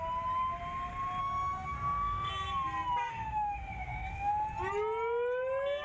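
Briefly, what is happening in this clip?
Several vehicle sirens wailing at once, their pitches rising and falling out of step with each other.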